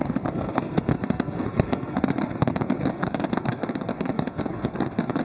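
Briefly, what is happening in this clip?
Aerial fireworks display: a steady run of shell bursts with sharp bangs and crackle.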